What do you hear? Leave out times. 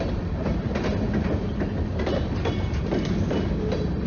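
Covered hopper cars of a freight train rolling past, steel wheels clicking over the rail joints with a steady low rumble.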